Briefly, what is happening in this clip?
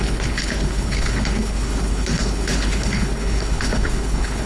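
Computer keyboard typing: irregular key clicks in short runs with brief pauses, as a command line is typed out.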